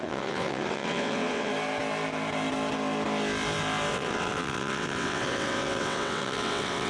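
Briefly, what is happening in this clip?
Drift car doing a burnout, its engine revved hard with the tyres spinning.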